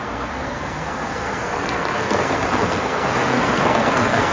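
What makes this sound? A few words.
traffic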